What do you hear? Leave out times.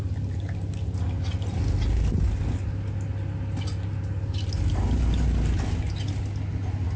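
Small electric pet drinking fountain running: its pump hums steadily while water trickles down from the spout into the bowl.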